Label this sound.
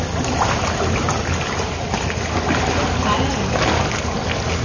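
swimming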